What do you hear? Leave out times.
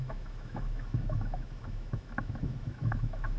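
Water lapping and slapping against the hull of a Hobie Adventure Island sailing kayak under way, in many small irregular splashes over a low steady rumble.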